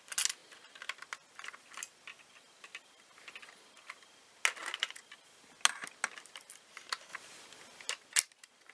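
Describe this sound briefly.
LEGO bricks and Technic plastic parts being handled and fitted: irregular small plastic clicks and rattles.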